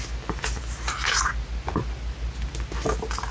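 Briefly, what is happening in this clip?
Die-cut stickers rustling and crinkling as a handful is shuffled, spread out and pressed onto a sheet of paper by hand, in irregular soft scrapes and crackles.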